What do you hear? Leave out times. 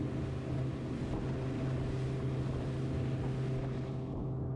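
Motorboat engine running steadily at speed, a steady hum under the loud hiss of spray off the bow and wind on the microphone.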